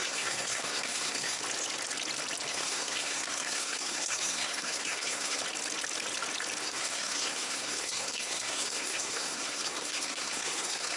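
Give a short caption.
Water trickling and dripping steadily.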